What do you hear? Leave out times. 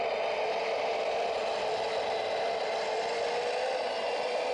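Radio-controlled model construction vehicles running.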